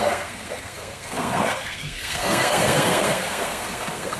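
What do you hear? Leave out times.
Small sea waves breaking and washing up a pebble beach.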